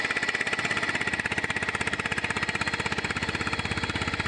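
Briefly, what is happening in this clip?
Single-cylinder diesel engine of a farm cultivator running steadily with a fast knocking beat while it works through the paddy mud.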